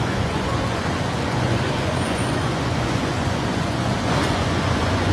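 Steady low rumble and hiss of an underground car park's background noise, with one brief click about four seconds in.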